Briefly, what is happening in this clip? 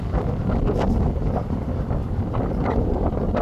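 Wind buffeting the microphone: a steady low rumble with irregular gusty flares.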